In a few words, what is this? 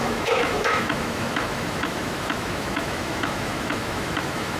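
ticking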